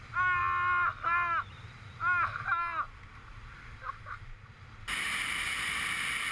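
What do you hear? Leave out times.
Fast speed-riding descent on skis.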